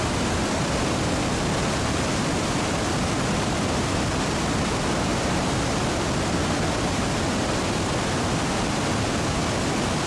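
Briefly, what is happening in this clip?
Victoria Falls: a massive curtain of water plunging over the gorge wall, heard as a loud, steady, unbroken rush of falling water.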